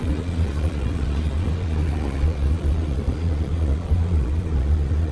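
Escalator running, a steady low rumble.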